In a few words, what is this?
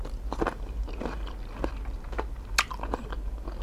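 chewing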